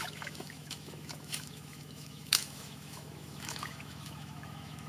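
A fish being washed by hand in shallow muddy river water: irregular splashing and trickling, with one sharper splash about two and a half seconds in.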